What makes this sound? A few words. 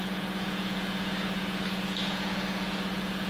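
inhaler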